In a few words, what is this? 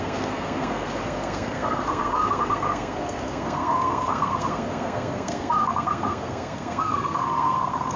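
dove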